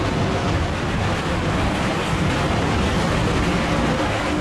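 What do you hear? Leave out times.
Darjeeling Himalayan Railway train running, heard from inside the carriage: a steady rumble of wheels and track.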